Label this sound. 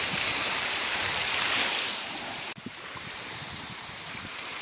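ocean waves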